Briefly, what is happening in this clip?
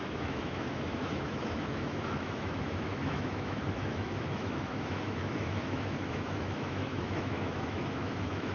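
Small electric table fan running: a steady rush of moving air.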